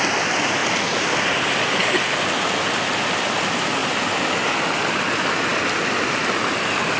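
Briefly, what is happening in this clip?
Creek water rushing and cascading over rock slabs in a steady, loud rush of a small waterfall.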